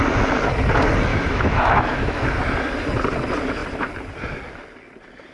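Wind buffeting the microphone of a camera riding on a mountain bike descending a dirt trail, a dense rumble with a few small knocks from the ride. It fades away steadily over the last three seconds.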